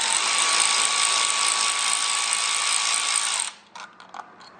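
A power ratchet spinning out an engine cover bolt, running steadily with a motor whine for about three and a half seconds before it stops suddenly. A few light clicks follow as the socket comes off the bolt.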